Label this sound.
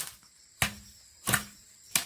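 broom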